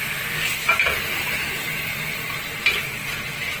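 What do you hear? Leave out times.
Cubed pork belly hitting hot oil and onions in a stainless steel pot and sizzling, loudest just after it goes in and slowly dying down.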